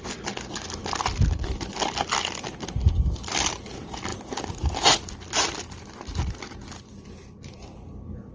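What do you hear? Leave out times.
Wrapper of a 1990-91 Pro Set hockey card pack being torn open and crinkled by hand.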